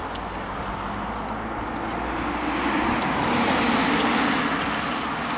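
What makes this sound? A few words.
car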